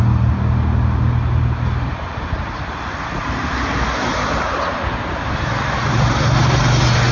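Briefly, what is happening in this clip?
Jet airliner engines on approach to land.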